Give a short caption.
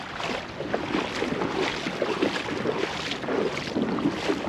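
Footsteps on wet tidal sand and a small dinghy being dragged over it, a run of irregular scuffs and steps.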